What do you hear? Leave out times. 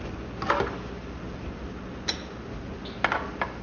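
Metal tongs clicking and clinking against a frying pan and a bowl, about a dozen irregular strikes, as fried beef cubes are lifted out of hot oil. Under them, a low steady sizzle of the oil.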